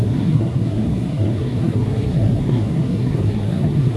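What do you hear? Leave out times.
Steady, low rumble of an airliner in flight heard from inside the passenger cabin: engine and airflow noise, even and unbroken.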